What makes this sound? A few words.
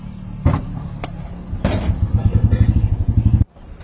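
engine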